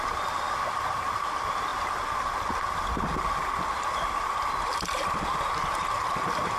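Shallow stream water flowing steadily over stones, with brief splashes about three seconds in and a sharp splash about five seconds in as a brown trout is handled at the water's surface.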